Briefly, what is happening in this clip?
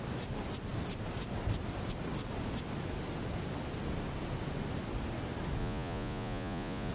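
Male Thyreonotus corsicus bush cricket stridulating.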